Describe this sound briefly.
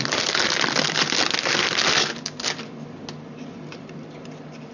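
Clear plastic anti-static bag crinkling as a graphics card is unwrapped. Scattered rustles and clicks come first.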